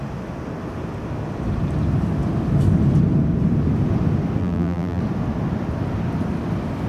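Rolling thunder: a low rumble swells about two seconds in, peaks a second later and slowly dies away.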